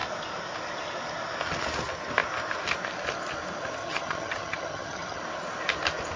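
A cat's paws tapping and scratching at a tablet screen, making scattered light clicks over a steady hiss, with more taps near the end.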